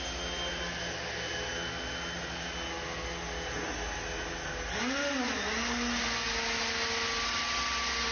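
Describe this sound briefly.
Small electric ducted fan running at a steady low hum.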